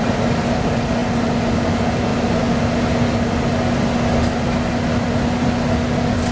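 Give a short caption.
Inside a 1998 Orion V transit bus under way: the steady drone of its Detroit Diesel Series 50 engine and Allison transmission with road noise and the ventilation fans running.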